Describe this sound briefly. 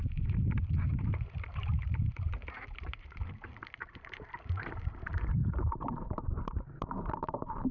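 Water sloshing and gurgling around a submerged camera while snorkeling, heard as muffled low surges with scattered clicks and crackles.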